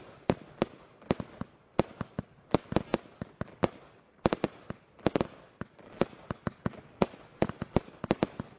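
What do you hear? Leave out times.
Multi-shot firework cake (Show of Fireworks JW4002 battery) firing shot after shot.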